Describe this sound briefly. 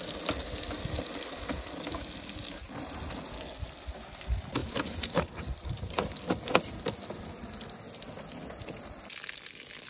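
Water from a garden hose spraying onto the wire mesh of a wooden bird cage, a steady hiss and splatter as the dirt is rinsed off.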